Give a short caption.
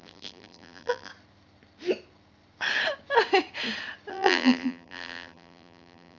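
A person's voice in short bursts with falling pitch, in a few clusters, over a faint steady hum.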